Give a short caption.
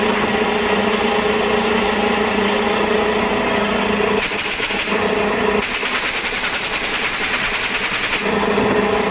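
Air compressor running steadily with a constant hum, supplying a pneumatic stapler, with a few sharp clicks from the stapler.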